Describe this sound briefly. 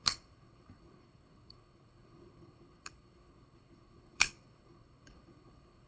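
Folding pocketknife being worked by hand.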